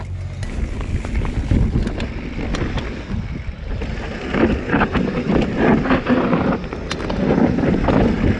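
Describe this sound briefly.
Giant Trance 3 full-suspension mountain bike running down a rough downhill trail: tyres rolling over dirt and rocks, with the bike clattering and knocking over bumps.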